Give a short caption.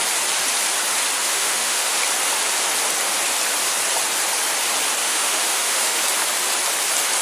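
Rain falling steadily, a dense even hiss that holds at one level throughout.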